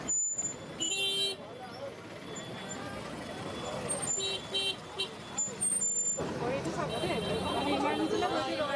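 E-rickshaw horn beeping: one toot about half a second in, then three short toots around four and a half seconds in, over people's voices and street noise.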